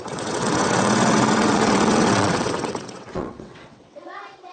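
Black Singer sewing machine, driven by an electric motor, running a burst of straight stitching through a thick quilted bedcover. Its rapid needle strokes and motor hum speed up, hold for about two seconds, then slow and stop a little after three seconds in.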